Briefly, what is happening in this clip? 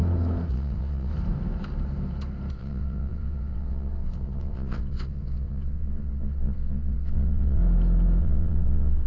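Rally car engine heard from inside the cabin.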